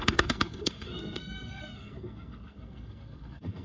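A pigeon's wings clapping and flapping as it is released from the hand and takes off, a quick run of beats in the first second. A single drawn-out high call follows, rising a little and falling again.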